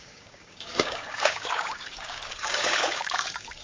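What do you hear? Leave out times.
Water splashing and trickling as shredded cabbage is rinsed by hand in a basin of water and lifted out dripping.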